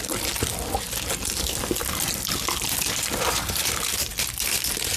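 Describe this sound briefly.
Close-miked ASMR eating sounds: chewing and crinkling strips of clear edible tape, a starch (oblate) film, with dense wet crackles and mouth clicks.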